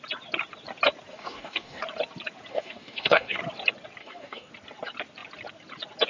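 A calf suckling at a cow's udder: irregular wet slurping and smacking sounds, several a second, as the calf brings on the cow's milk let-down before hand milking.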